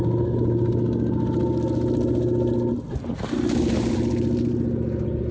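Inboard engine of a 2013 Tige wakeboat running steadily at idle on the trailer, fed cooling water by a hose, with no change in pitch. A brief rustling dip interrupts it a little past two and a half seconds in.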